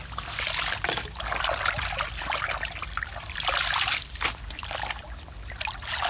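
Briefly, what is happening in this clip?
Muddy water trickling and sloshing at the mouth of a culvert pipe, broken by irregular splashes from boots and gloved hands working in the shallow water.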